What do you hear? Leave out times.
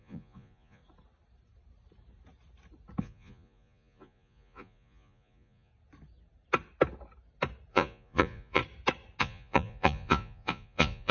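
Hammer tapping on metal parts of a Mitsubishi DCT470 dual-clutch transmission, working a stuck piece loose from the case. A few scattered taps come first.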